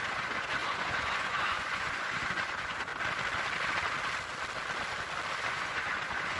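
A moving vehicle's engine and wind noise, heard steadily from on board while it travels.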